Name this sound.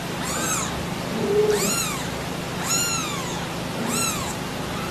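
kitten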